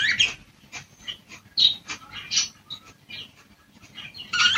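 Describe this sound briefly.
Budgerigars chattering softly: a scatter of short, high chirps.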